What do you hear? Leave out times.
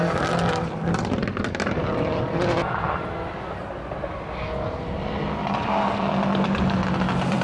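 Rally cars at full throttle, engines revving and dropping repeatedly through gear changes as they pass.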